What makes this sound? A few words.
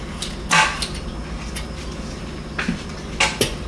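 vegetable peeler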